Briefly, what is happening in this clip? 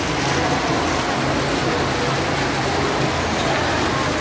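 Water from an indoor fountain's jets splashing and foaming into its basin in a steady rush.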